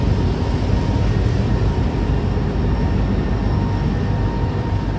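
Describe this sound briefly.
Two VL-class diesel-electric locomotives pass at walking pace with a steady low diesel rumble.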